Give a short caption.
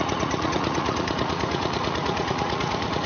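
Old 25 hp Petter single-cylinder diesel engine running steadily with a fast, even knock, driving a belt-driven water pump.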